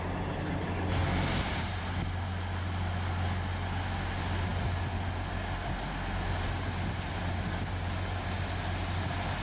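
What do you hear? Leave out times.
Class 158 diesel multiple unit running in past the platform, its underfloor diesel engine giving a steady low drone over the rumble of wheels on the rails.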